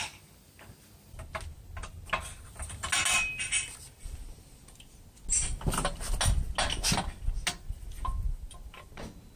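Scattered clicks and metallic clinks of exhaust pipes and hand tools being handled. One louder ringing metal knock comes about three seconds in, and a busier run of knocks and handling noise follows a little past halfway.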